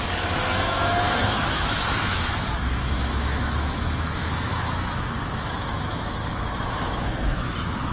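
Steady road traffic noise of cars going by on the road.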